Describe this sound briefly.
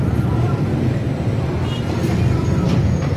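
Steady rumble of road traffic, with faint voices of people talking in the background.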